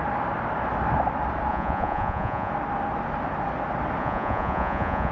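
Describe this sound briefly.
Steady outdoor background rumble with a faint, steady hum held throughout; no distinct event stands out.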